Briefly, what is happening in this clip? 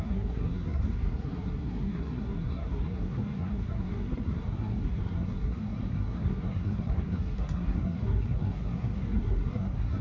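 Airbus A320neo turbofan engines heard from a cabin seat beside the engine.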